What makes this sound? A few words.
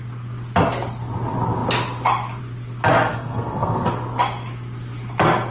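pizza cutter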